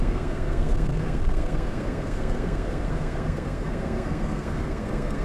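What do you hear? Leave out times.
Scania DC9 230 hp diesel engine of a coach running under way with road noise: a loud, steady low drone whose note swells and eases a few times as it pulls.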